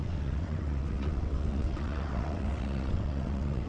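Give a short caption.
Seaplane propeller engines droning steadily.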